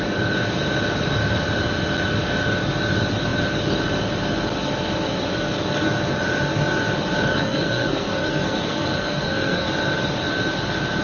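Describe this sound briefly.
Tool and cutter grinder running with a steady whine, its cup wheel resharpening a 45° chamfer bit.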